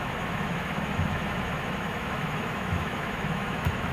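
Steady background noise with a low rumble, and a faint click near the end.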